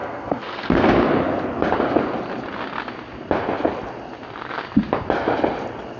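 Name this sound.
fireworks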